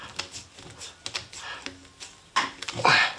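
Clear vinyl hose being forced onto a plastic hose fitting by hand: rubbing, squeaking and small clicks of the tubing and fitting. The loudest stretch comes about two and a half seconds in.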